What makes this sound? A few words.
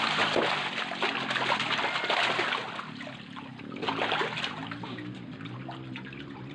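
fish splashing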